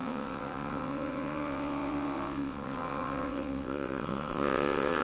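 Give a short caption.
Motorcycle engine under way.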